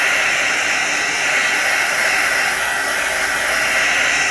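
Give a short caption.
Heat embossing tool blowing a steady rush of hot air over wet acrylic pour paint to pop bubbles and bring up cells.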